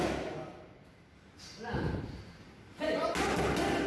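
Boxing gloves striking focus mitts in quick combinations. There is a loud flurry of thuds at the start, a lighter burst about two seconds in, and another dense flurry near the end.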